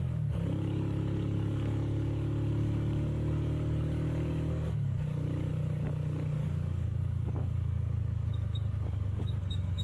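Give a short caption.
Motorcycle tricycle's engine running under way, heard from inside the sidecar, its pitch climbing as it picks up speed and dropping back at gear changes a few times.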